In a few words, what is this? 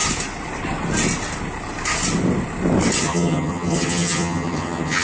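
boat engine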